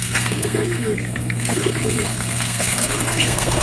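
Soft, low bird calls in a duck aviary: many short wavering notes, over a steady low hum and the hiss of running water.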